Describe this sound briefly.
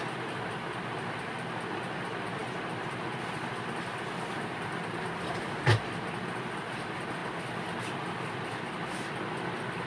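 Steady background noise, an even hiss and hum, with a few faint clicks and one sharp click late on.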